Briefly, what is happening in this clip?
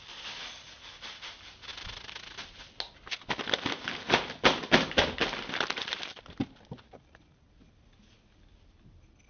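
A few sharp knocks.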